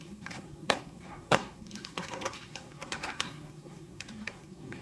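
Steel razor wire clicking and scraping against the hard guard plates of a HexArmor SuperFabric glove as it is handled: a run of irregular sharp ticks, two louder clicks about one and one and a half seconds in, over a faint steady low hum.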